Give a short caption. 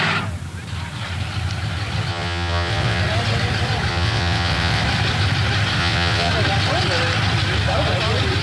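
Drag-racing car engines running loud.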